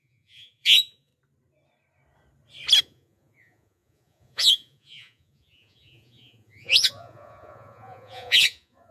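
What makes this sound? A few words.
myna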